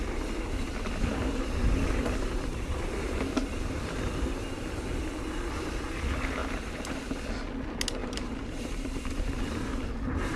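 Mountain bike rolling fast over dirt singletrack: steady tyre roar and rattle of the bike, with wind rumbling on the microphone. A couple of sharp clacks sound near the end as the bike jolts over bumps.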